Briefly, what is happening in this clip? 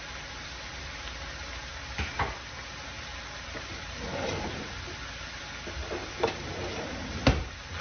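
Chopped onion, celery, carrot and pepper with tomato paste sizzling in a large wok-style pan while a wooden spoon stirs and scrapes through them.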